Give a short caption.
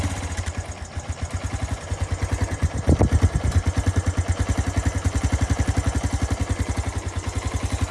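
Suzuki GD110S motorcycle's single-cylinder four-stroke engine idling, heard at the exhaust silencer as a steady, even putter.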